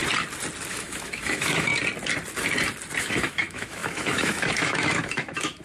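Wooden toy train track pieces clattering against one another as they tumble out of a plastic bag onto a pile, with the bag crinkling. It is a dense run of clacks that thins out near the end.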